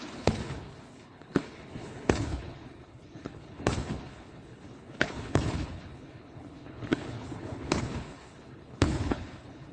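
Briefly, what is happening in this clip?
Aerial fireworks display: shells bursting one after another, dozens of sharp bangs at irregular intervals.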